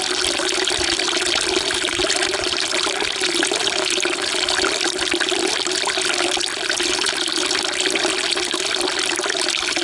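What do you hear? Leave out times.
Water falling steadily from a spout into a stone water trough (sugwak), a continuous, even pouring trickle.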